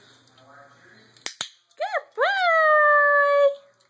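Two sharp clicks, then a dog whining: a short rising-and-falling whine, then a longer one that rises and holds steady for over a second.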